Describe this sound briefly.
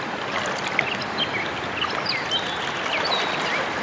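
Steady rush of creek water, with scattered small splashes from a hooked trout fought at the surface.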